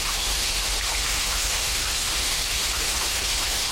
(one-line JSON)
{"title": "Šmihel, Šempas, Slovenia - A tributary of a stream Lijak", "date": "2020-10-25 08:18:00", "description": "The Lijak stream comes to light as a karst spring from under a steep funnel wall at the foot of the Trnovski gozd.\nRecorded with Jecklin disk and Lom Uši Pro microphones with Sound Devices MixPre-3 II recorder. Best with headphones.", "latitude": "45.96", "longitude": "13.72", "altitude": "81", "timezone": "Europe/Ljubljana"}